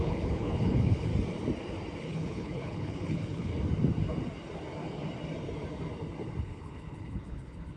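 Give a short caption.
Container freight train rolling past at close range: steel wheels rumbling and clattering on the rails.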